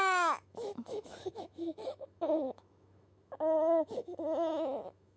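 Newborn baby crying: a high-pitched wail that stops about half a second in, then short fussing whimpers, then two more brief pitched cries a little past halfway.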